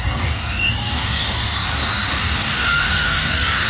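Small electric motor spinning a toy gyroscope's rotor up to speed: a whine of several tones together rising in pitch, then levelling off in the second half as the rotor nears full speed, like a jet engine coming up to speed.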